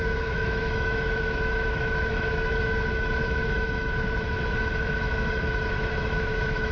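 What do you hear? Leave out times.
Triumph Thunderbird LT's parallel-twin engine running steadily under heavy wind and road rush on a camera mounted low by the front wheel.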